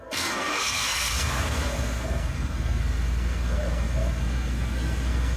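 Pontiac Firebird Trans Am engine being remote-started: it fires about half a second in with a brief rush of noise as it catches, then settles into a steady idle.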